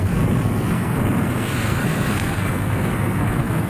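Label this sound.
rumble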